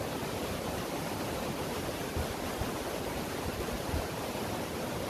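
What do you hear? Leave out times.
Waterfall rushing steadily: a dense, even hiss of falling water with no let-up.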